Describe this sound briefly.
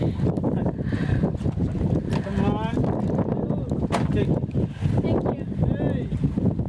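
Indistinct voices talking on and off over a steady low rumble of wind and water noise.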